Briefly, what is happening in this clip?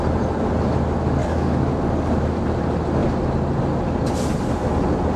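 Diesel shunting locomotive heard from inside its cab while running along the line: a steady engine drone with rail and wheel noise.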